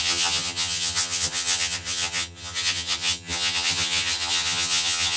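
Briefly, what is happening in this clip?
Metal scissors blade being hand-sanded with silicon carbide abrasive paper: quick back-and-forth rasping strokes.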